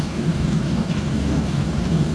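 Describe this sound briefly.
Steady background hum with an even hiss underneath.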